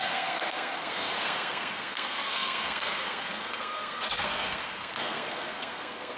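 Ice hockey arena during play: skates scraping on the ice and a murmur of spectators in a large echoing hall, with a few sharp clacks of sticks and puck and one louder knock about four seconds in.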